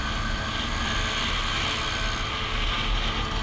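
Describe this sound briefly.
Vespa scooters running at cruising speed in a group ride, a steady engine drone mixed with wind rushing and buffeting on the handlebar-mounted microphone.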